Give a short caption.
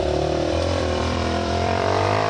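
Honda TRX400ex single-cylinder four-stroke engine of an off-road kart revving and pulling through the gears, its pitch climbing and dropping several times as the driver accelerates, shifts and backs off.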